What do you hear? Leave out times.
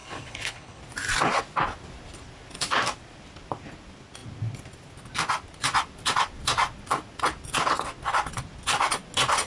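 Chef's knife slicing a green bell pepper into strips on a wooden cutting board: sharp knocks of the blade striking the board, two loud ones early.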